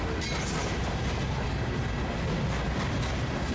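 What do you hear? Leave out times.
Loaded coal hopper cars of a freight train rolling past close by: a steady, heavy rumble of wheels on rail with clatter and a few sharp clicks.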